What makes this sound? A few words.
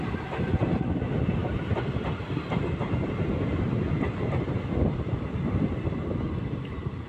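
train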